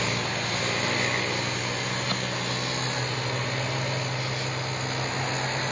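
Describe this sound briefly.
Several youth ATV engines running as the quads circle a dirt oval, their notes rising and falling as they go round.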